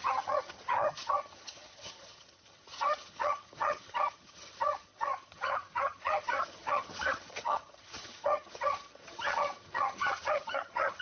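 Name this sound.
beagle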